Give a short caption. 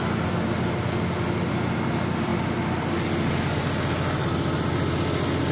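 Diesel engine of a new John Deere 5075E tractor running steadily, heard from the driver's seat, with a steady low engine hum throughout.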